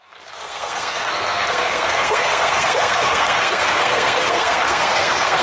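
Running water fading in from silence over about two seconds, then a steady rush with little bright blips scattered through it.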